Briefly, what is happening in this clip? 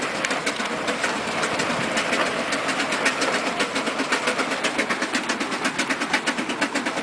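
Steam road locomotive running along a paved road, a fast, steady, even beat from its engine with road noise from its tyres.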